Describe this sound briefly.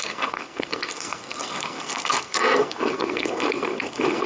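A man biting into and chewing a cheeseburger and a fried chicken nugget: irregular crunching and chewing with many sharp clicks.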